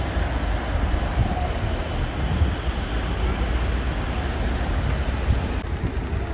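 Siemens Combino tram running, a steady low rumble with wind buffeting the microphone.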